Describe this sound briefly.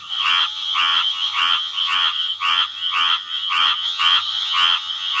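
Recorded squirrel treefrog calls.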